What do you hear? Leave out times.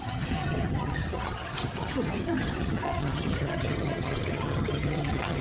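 Visitors talking in the background, with a low uneven rumble, while a thin stream of mineral spring water trickles from a bronze snake-head fountain spout.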